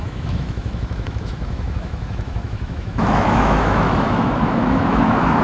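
Road traffic noise: a low rumble that changes abruptly a little over three seconds in to a louder, brighter steady rush of passing traffic.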